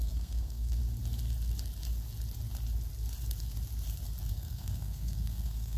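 Whole fish grilling in a wire basket over glowing charcoal, sizzling with scattered small crackles, over a steady low rumble.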